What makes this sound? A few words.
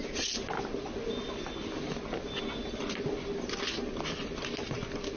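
knife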